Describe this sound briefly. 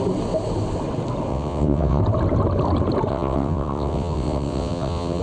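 Muffled underwater rumble and bubbling picked up by a camera underwater on a scuba dive, with a crackly gurgling texture.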